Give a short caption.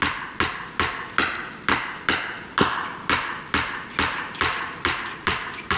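Nails being hammered into a wooden pole.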